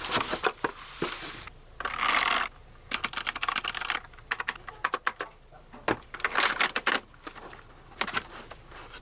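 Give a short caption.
Unboxing handling sounds: plastic packaging crinkling and rustling in short bursts, mixed with irregular clicks, taps and scrapes as a keyboard and its box are handled.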